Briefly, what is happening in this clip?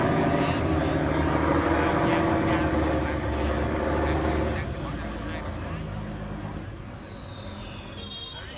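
A boat's diesel engine running hard under heavy load, a deep steady drone, as the boat pushes against a fast current through a canal sluice.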